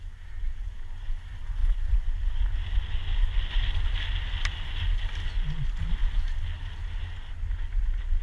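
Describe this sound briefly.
Wind buffeting a helmet-mounted action camera's microphone during a fast downhill mountain-bike descent, a steady low rumble, over the rolling noise of knobby tyres on gravel and dirt and scattered rattles and clicks from the bike.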